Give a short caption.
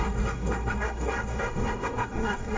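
Car horns honking in city traffic, heard from inside a moving car over its engine and road noise.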